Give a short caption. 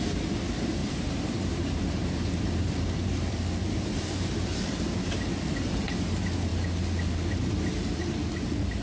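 Driving along a wet road in heavy rain: a loud, steady low rumble of rain and tyres on water, with a few louder hissing swishes of spray as vehicles pass.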